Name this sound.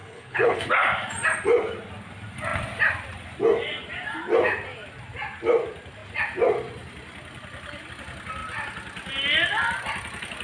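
dog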